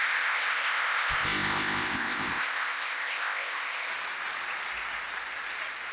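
Audience applauding steadily, then slowly dying away in the second half.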